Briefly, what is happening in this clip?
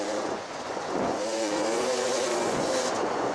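Dirt bike engine revving up and down as it rides through sand, with wind rushing over the microphone.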